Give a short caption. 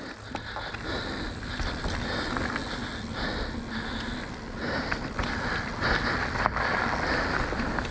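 Mountain bike rolling fast down a dirt trail: knobby tyres on loose dirt.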